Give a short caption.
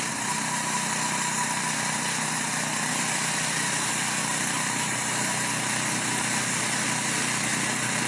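Woodland Mills HM126 portable bandsaw mill running, its gas engine droning steadily while the band blade saws through a walnut log with a dense hiss.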